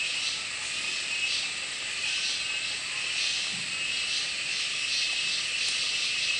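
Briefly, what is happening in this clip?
Steady high-pitched chorus of forest insects, with a fast pulsing running through it.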